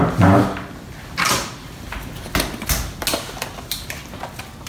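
A short creak, then a run of irregular clicks and small mechanical knocks from a handheld camera being handled and worked.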